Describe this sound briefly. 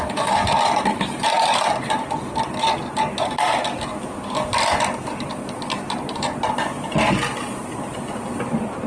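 Plastic Strauss Blender Bottle shaker being handled and its lid fitted, with irregular scrapes and knocks of plastic and one sharp click late on.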